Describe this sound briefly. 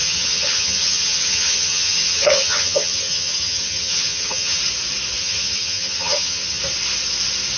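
Rice sizzling and frying in an electric skillet as it is stirred and turned with a slotted spoon. A steady hiss runs throughout, broken by a few sharp clacks of the spoon against the pan.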